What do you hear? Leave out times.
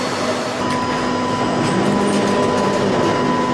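Production-line machinery running.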